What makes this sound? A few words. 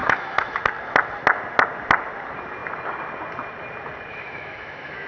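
hand clapping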